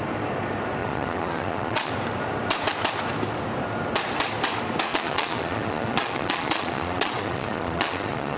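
A line of shooters firing pistols: a dozen or so sharp shots that come singly and in quick clusters at uneven intervals, over a steady rush of wind on the microphone.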